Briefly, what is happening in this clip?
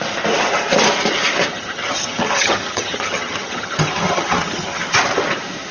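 Footsteps moving slowly through a small, empty room, with scattered light clicks and knocks from debris underfoot.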